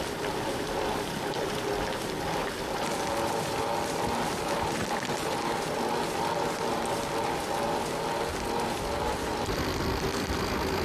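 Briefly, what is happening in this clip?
A bicycle riding along a paved path: a steady rush of tyre and road noise with wind rumbling on the microphone.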